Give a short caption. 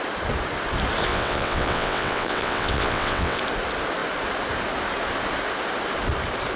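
Blizzard wind blowing hard and steadily, with gusts buffeting the microphone in repeated low thumps.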